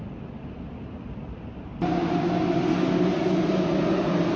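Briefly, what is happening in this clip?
Steady hum of a metro station.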